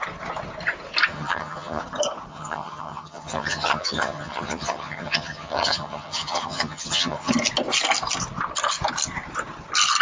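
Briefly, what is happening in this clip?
Flange bolts being tightened into the skid plate's nut inserts with a small motor-driven tool, its motor whirring amid irregular clicks and clatter of metal hardware.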